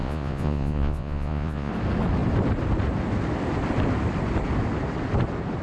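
Wind buffeting the microphone: a loud, steady rumble.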